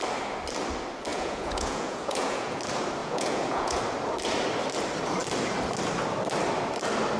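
Footsteps on a hard surface: irregular sharp taps, about two or three a second, over a steady background hiss.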